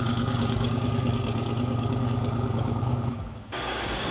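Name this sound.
truck engine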